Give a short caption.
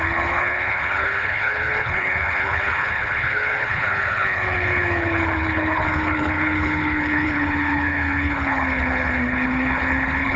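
Sportbike's inline-four engine heard from on board at speed, its pitch climbing under throttle and stepping down as the rider shifts or backs off for corners.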